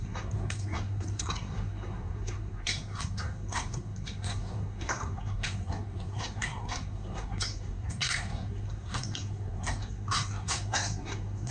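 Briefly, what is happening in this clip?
Close-up mouth sounds of someone biting and chewing crisp food, a pounded long-bean salad with raw greens: many short, sharp crunches and smacks in an uneven rhythm, over a steady low hum.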